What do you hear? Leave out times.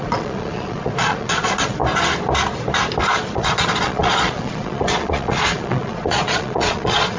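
Marker pen writing on a sheet of paper on a desk.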